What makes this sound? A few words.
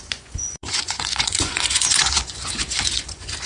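rustling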